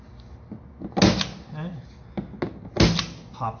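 Spring-loaded glazing point driver firing diamond glazing points into a wooden window sash to hold the glass: two sharp metallic snaps just under two seconds apart.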